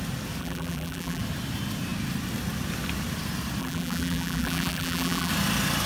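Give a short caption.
A small engine running steadily with a low hum.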